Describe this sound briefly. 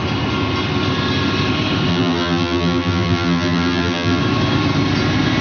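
Union Pacific diesel locomotive leading a coal train on approach, its engine running with a steady, heavy rumble that grows slightly louder as it nears.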